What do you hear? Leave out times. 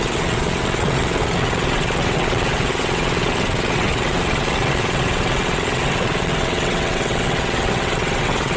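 Small wooden fishing boat's engine running steadily while the boat is under way, with the rush of water and wind past the hull.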